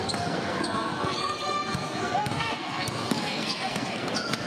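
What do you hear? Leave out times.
Basketball game in a gym: a basketball bouncing on the hardwood floor and sneakers squeaking as players run, over a steady hum of spectators' voices and shouts in a large echoing hall.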